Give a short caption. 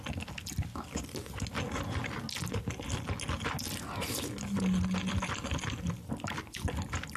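Close-miked eating: wet chewing and slurping with many quick, irregular mouth clicks.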